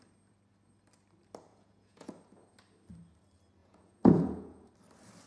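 Handling noise from alligator clips and test leads: several light clicks and taps, then one loud thunk about four seconds in as a metal-cased capacitor is set down on the tabletop, followed by a soft rustle of wires and a sharp click near the end.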